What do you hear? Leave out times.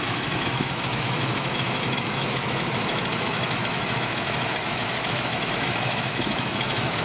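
Small-block Chevy 350 V8 with a Comp XE268H cam idling steadily at about 1000 rpm, running through Hooker headers and a Pypes 2½-inch stainless exhaust with X-pipe and RacePro mufflers.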